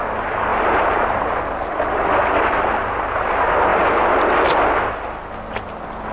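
Sea surf washing over shore rocks, swelling and falling away every couple of seconds.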